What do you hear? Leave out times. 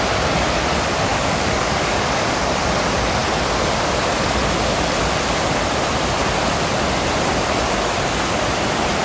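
River water rushing and splashing over and between a row of stepping stones, a steady, unbroken rush.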